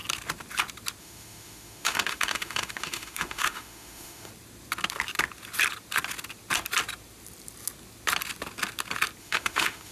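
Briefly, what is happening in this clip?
Plastic clicks, taps and light scraping from toy makeup cases being handled and eyeshadow being scraped out with a plastic spatula.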